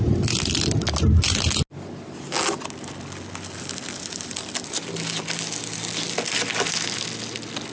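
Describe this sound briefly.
Hands squeezing and pressing slime and soft clay: crackling, crunching and tearing in short bursts.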